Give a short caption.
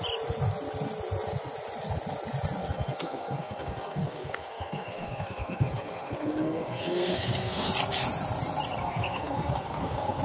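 Insects chirring in a steady high trill, with a low rumble that comes and goes beneath it and a few faint short chirps.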